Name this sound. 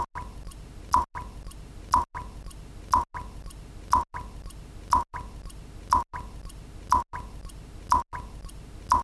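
water drop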